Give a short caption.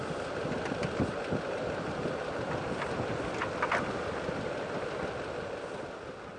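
JBS VM2648 Vertimax truck-mounted spreader at work, a steady rushing machine noise mixed with wind on the microphone.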